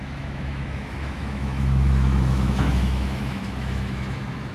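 Street traffic: a motor vehicle's engine running as it passes close by, growing louder about two seconds in and then fading, over a steady hum of road noise.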